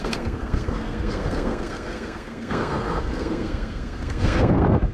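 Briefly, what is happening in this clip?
Mountain bike descending a rough dirt and rock trail: tyre noise over dirt and stones with frequent knocks and rattles as the bike hits bumps, under heavy wind buffeting on the microphone.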